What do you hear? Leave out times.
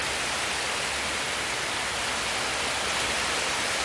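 Sea surf washing in a steady, even rush of noise.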